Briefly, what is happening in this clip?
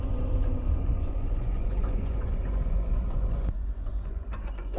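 JCB JS140 tracked excavator's diesel engine running steadily.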